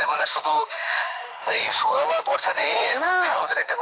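Speech only: one person talking without pause, heard through a phone's loudspeaker.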